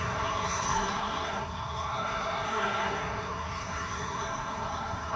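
A din of many horns blowing at once in a celebrating street crowd: overlapping steady notes of different pitches that change every second or so, from plastic toy trumpets, with a few high gliding tones mixed in.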